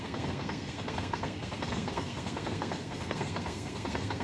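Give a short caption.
SRT crude-oil tank train hauled by a CSR U20 diesel locomotive: its rumble grows as it approaches.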